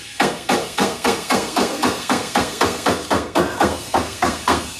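Rapid, even hammering: about four hammer blows a second, each with a short ring, stopping shortly before the end.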